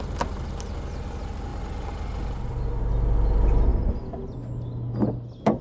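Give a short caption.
A car drives up onto a driveway.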